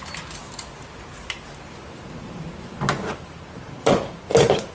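Tools and loose parts being gathered up from a car's engine bay: a soft knock about three seconds in, then two sharp clunks half a second apart a little after four seconds.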